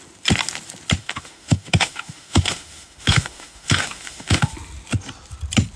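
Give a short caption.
A mattock chopping into stony soil and roots at the base of a shrub.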